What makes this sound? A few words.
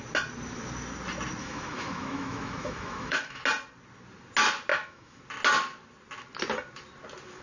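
hammer on pot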